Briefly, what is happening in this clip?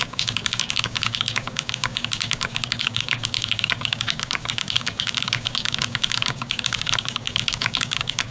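Fast, continuous typing on a CannonKeys Brutal60 60% mechanical keyboard with an FR4 plate and NovelKeys Dry Yellow linear switches: a dense, even stream of key clacks with a few brief pauses.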